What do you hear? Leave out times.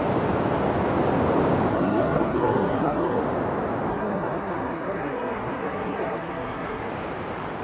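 Ocean waves breaking and washing up a sandy beach.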